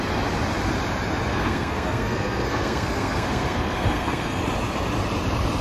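Steady rush of a waterfall and the river rapids below it, a continuous even water noise.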